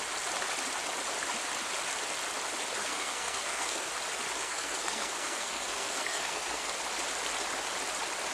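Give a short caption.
Alpine mountain creek rushing with a steady, even wash of water.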